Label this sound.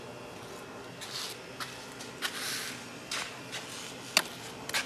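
hand tool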